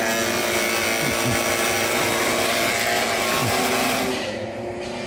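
Small electric motor of an RC boat whining steadily as it runs while being handled at the water's edge. It starts just after the beginning and dies away about four seconds in.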